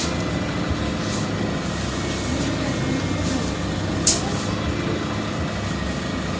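Inside a LiAZ-5292.67 city bus running on compressed natural gas: steady engine and road noise. A brief sharp hiss cuts through about four seconds in.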